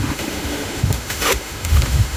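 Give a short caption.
A knife cutting and prising the tough outer sheath off a kithul (fishtail palm) flower spike.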